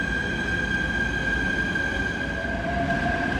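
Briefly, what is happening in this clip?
E129-series electric train moving along the station platform: a steady high-pitched whine over low running rumble.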